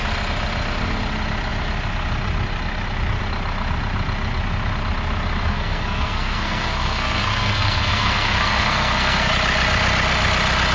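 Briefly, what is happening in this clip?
2016 Isuzu NRR's four-cylinder turbo diesel engine idling steadily, heard close up at the open engine bay.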